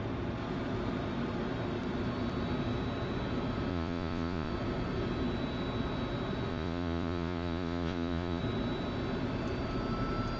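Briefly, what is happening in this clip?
Airliner cabin noise on the approach to landing: a steady roar of engines and rushing air.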